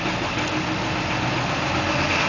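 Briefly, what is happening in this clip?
1987 Ford F250's 6.9 L International Harvester (Navistar) diesel V8 just fired on a cold start at two below zero, on glow plugs alone without a block heater, heard from inside the cab.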